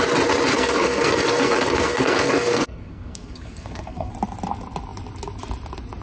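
Blendtec Total Blender motor running steadily, whirring a shake of almond milk and ice, then cutting off suddenly about two and a half seconds in. After that comes the faint sound of the thick shake being poured from the jar into a cup.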